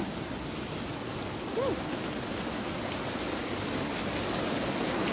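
Heavy rain pouring onto flooded pavement: a steady hiss of raindrops splashing into standing and running water. A brief wavering tone comes about one and a half seconds in.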